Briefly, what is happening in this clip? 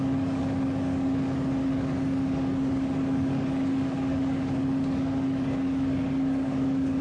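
Steady machinery drone with a constant hum that does not change.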